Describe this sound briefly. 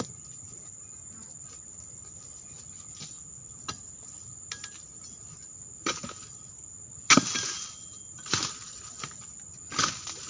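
Long-handled pruning chisel chopping into oil palm frond bases.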